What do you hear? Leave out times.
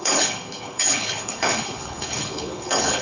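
Long steel spatula stirring fox nuts (makhana) as they dry-roast in an empty metal kadhai, with repeated irregular clinks and scrapes of metal on the pan.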